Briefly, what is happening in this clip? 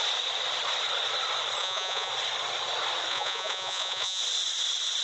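New York City subway R train moving along the platform: a loud, steady rush of wheels on rail with a strong high hiss.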